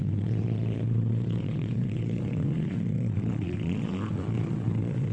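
Dirt bike engines running and revving, their pitch rising and falling as the throttles are worked.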